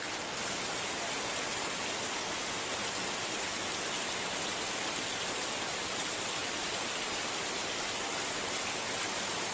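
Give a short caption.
Heavy rain falling steadily on a corrugated metal roof, the car beside it and the muddy ground, with water pouring off the roof edge. A few sharper drop ticks stand out from the even hiss.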